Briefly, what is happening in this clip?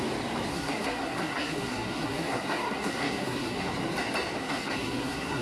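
Japanese level-crossing bell ringing with a steady, evenly repeated ding.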